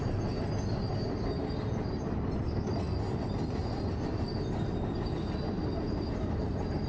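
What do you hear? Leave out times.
Demolition machinery working scrap steel: a diesel excavator running while its grab handles and drags metal.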